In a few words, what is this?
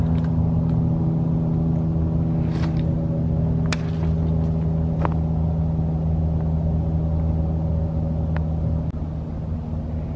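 engine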